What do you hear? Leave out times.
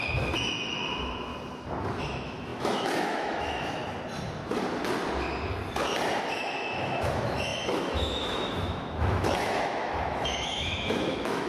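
A squash rally: the ball struck by rackets and smacking off the court walls in repeated sharp thuds, with short high squeaks from the players' shoes on the wooden court floor, all echoing in the enclosed court.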